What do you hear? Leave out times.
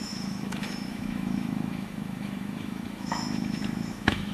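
Blue British Shorthair kittens purring, a steady low purr that swells and eases slightly.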